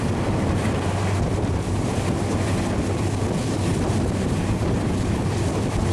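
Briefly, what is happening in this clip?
Steady running noise of a passenger train at speed: wheels and carriages rumbling, with a constant low hum underneath and wind buffeting the microphone held out beside the coach.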